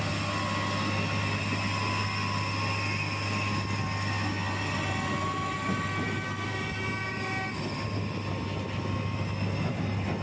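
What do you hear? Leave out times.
Track-laying work train with sleeper gantry cranes on its flatcars: steady mechanical and rail running noise.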